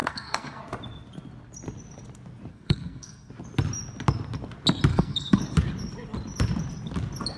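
Basketball dribbled on a hardwood gym floor in irregular bounces, with short high sneaker squeaks as players move.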